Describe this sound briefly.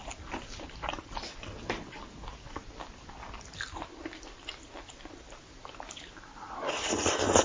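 Close-miked wet chewing of jajangmyeon (black bean sauce noodles).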